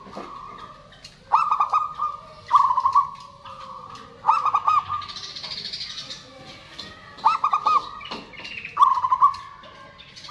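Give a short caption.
Zebra dove (perkutut) cooing over and over.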